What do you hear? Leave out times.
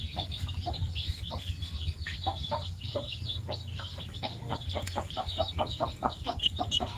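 Chicks peeping in a rapid run of short, high-pitched cheeps, with lower clucking among them.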